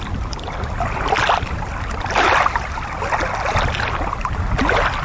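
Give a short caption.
Shallow stream running over rocks.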